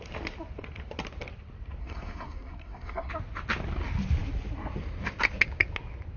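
Leghorn hens clucking with a few short calls, among a run of sharp taps and clicks that are loudest near the end.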